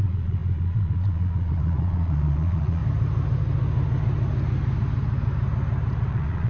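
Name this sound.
truck engine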